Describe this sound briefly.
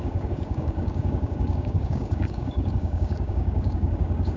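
Vehicle engine and road noise heard from a moving vehicle, a steady low rumble.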